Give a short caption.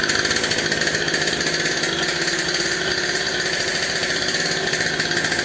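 Small 49cc two-stroke engine of a kids' pocket dirt bike running steadily, a fast, even buzzing pulse.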